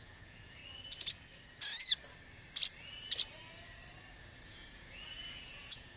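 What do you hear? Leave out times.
Olive-backed sunbird (sogon) giving short, sharp, high-pitched "cuit" calls, about fifteen of them at irregular intervals, some with a quick up-and-down zigzag.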